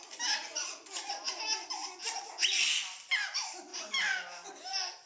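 A baby laughing in a string of high-pitched peals, set off by a man nuzzling its chest, with a louder breathy squeal about three seconds in.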